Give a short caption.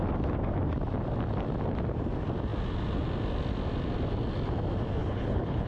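A motorbike riding along: a steady engine hum under heavy wind noise on the microphone.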